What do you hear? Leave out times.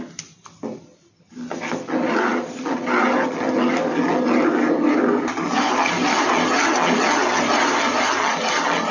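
Steel spoon stirring and scraping a thick paneer mixture against a non-stick pan.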